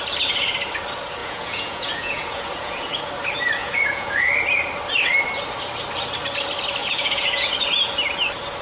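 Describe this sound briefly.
Songbirds singing outdoors in a run of quick chirps and short trilled phrases that come and go throughout, over a faint steady hum.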